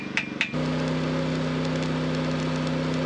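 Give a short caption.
Arc welder welding a steel pintle plate onto a trailer tongue: a loud, steady hum with crackling.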